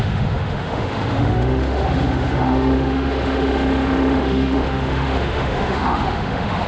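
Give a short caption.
Outboard motor running at speed, pushing a small inflatable boat, its engine note shifting in pitch a few times, over the rush of water churned up in the wake.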